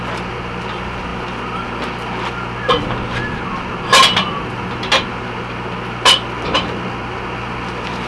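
A few sharp metal clanks as a steel pipe sweep is handled and set onto pipe jack stands, the loudest about four and six seconds in, over a steady low engine hum.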